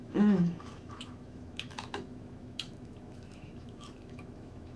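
Close-miked chewing of nacho chips and toppings: scattered sharp wet clicks and smacks of the mouth. About half a second in comes a short hummed "mm" that falls in pitch.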